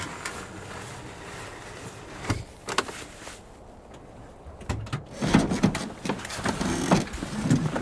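Scattered small clicks, knocks and rustling inside a camper van cabin, with a quiet spell around the middle and busier handling sounds in the second half.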